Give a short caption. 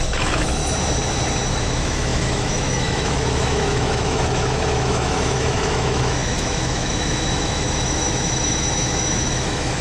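Heavy truck's diesel engine running steadily just after starting, heard from inside the cab, building air pressure so the new transmission air module can be checked for leaks.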